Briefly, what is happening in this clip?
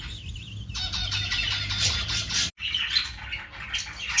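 Small cage birds chirping and squawking, many quick high calls overlapping.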